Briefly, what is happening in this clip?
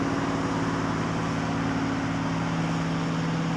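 Diesel engine of an ABG asphalt paver running steadily, with an even, pitched drone.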